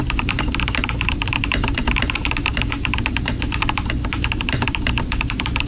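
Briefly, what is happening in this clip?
Continuous, rapid typing on a Rama Works Kara mechanical keyboard with KTT Peach linear switches and C3 stabilizers, both lubed with Krytox 205g0, and PBT keycaps, built with no case dampener: a dense, steady stream of keystroke clacks. Viewers found the sound a little hollow.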